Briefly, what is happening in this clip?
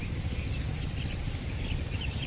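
Rural outdoor ambience by a pond: a steady low rumble and a steady high whine.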